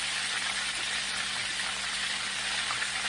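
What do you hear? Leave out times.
Hot oil sizzling steadily around a whole grouper (lapu-lapu) shallow-frying in a wok.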